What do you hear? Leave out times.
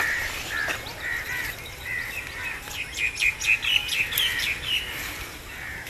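Birds calling in the background.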